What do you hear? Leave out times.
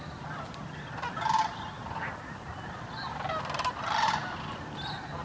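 Flock of sandhill cranes calling: a steady chorus of overlapping calls.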